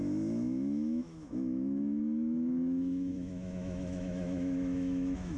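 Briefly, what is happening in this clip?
Motorcycle engine revving and accelerating.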